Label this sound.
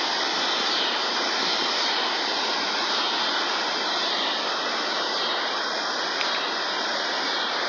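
ambient noise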